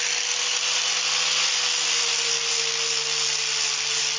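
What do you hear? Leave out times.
Angle grinder with a flap disc grinding into the fiberglass body of a golf cart, gouging out a crack so body filler has something to key into.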